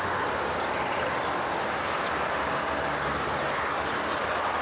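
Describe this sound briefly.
Distant train on the line: a steady low hum and rumble with soft swells, heard across open country.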